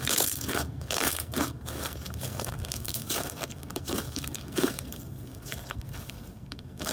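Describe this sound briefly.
Thick white cloud-cream-type slime being kneaded, stretched and pressed by hand, giving off sticky crackling and tearing sounds.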